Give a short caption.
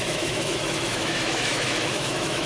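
Steady rush of airflow around the canopy of a Grob Astir glider in flight, heard inside the cockpit as an even, unbroken rumble and hiss.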